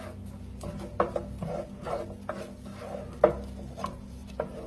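Onion being stirred in a frying pan with a utensil, which knocks and scrapes against the pan about twice a second, over a steady low hum.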